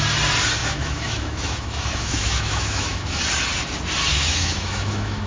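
Cotton rag wiping excess oil-varnish finish off a wooden board: a run of about five or six soft rubbing strokes, over a steady low hum.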